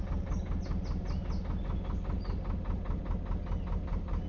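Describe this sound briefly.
Narrowboat's diesel engine running steadily under way.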